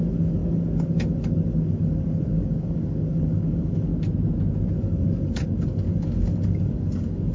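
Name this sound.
car interior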